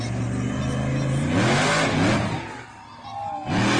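Monster truck engine running steadily, then revving hard with a rising pitch about one and a half seconds in. It falls off briefly near three seconds and comes back loud at full throttle near the end as the truck launches over a dirt jump.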